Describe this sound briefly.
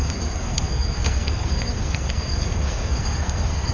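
Steady, high-pitched chorus of evening insects running throughout, with scattered faint clicks over a low background rumble.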